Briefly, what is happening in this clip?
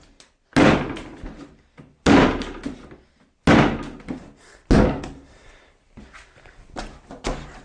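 A ball of wheat-rye yeast dough slapped down hard onto a wooden table and folded over by hand, slap-and-fold kneading that develops the gluten.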